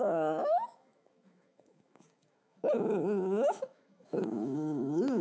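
Small long-haired dog moaning in three drawn-out, pitched vocalisations. The first ends on a rising note about half a second in, a shorter rising one follows after a pause of about two seconds, and a longer one wavers up and down near the end.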